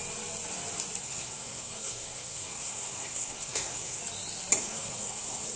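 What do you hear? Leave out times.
Pieces of white bread shallow-frying in hot oil and ghee in a kadai: a steady sizzle, with a few sharp ticks and taps scattered through it.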